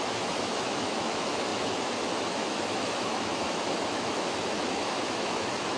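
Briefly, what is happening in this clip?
Large waterfall.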